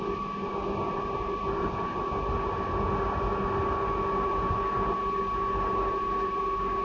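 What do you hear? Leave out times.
JR Kyushu 811 series electric train running. Its outer-fan-cooled traction motors give a steady high whine over a lower hum, with the rumble of wheels on rail underneath.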